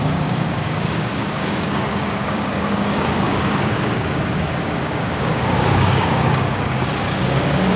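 Steady motor-vehicle engine hum with street traffic noise.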